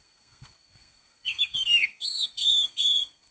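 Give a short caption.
Orange-headed thrush singing.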